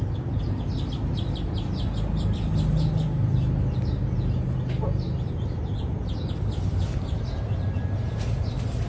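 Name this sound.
chicken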